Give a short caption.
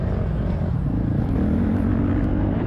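Motocross bike engine heard up close from the bike, revving up and falling back again and again as it is ridden around a dirt track.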